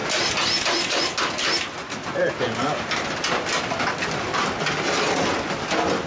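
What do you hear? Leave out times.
A handheld power tool whirring with a high whine in two longer bursts and a few short ones, as it runs off the nuts holding an old push mower's engine to its tin deck.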